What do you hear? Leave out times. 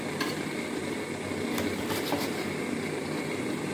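Eel being cut into pieces with a curved blade on a wooden board, giving a handful of sharp knocks.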